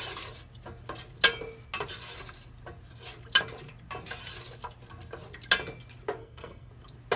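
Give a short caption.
A wooden spatula stirring coconut milk in a stainless-steel pot, scraping and knocking against the metal at irregular moments, over a steady low hum.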